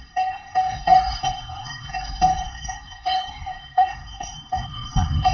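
Cowbells clanking in an uneven rhythm, about two or three strokes a second, over a low rumble.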